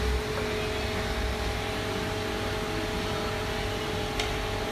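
A steady low mechanical rumble and hum with a few faint steady tones, with one faint click near the end.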